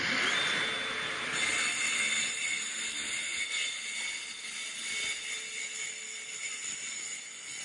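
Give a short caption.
DeWalt cordless compact circular saw cutting into the floor.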